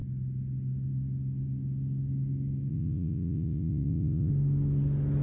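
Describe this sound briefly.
Bearhawk light aircraft at full takeoff power: a piston engine and propeller droning with a steady low hum, growing louder as the plane lifts off and climbs toward the listener.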